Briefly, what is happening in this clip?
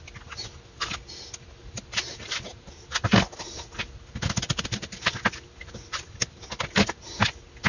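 A small knife cutting through a sheet of new shoe-sole material along a traced outline.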